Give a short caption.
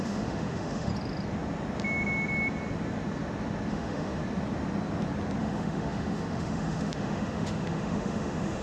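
Steady street and rail traffic rumble beside a Hong Kong Light Rail line.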